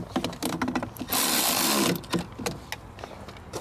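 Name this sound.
power tool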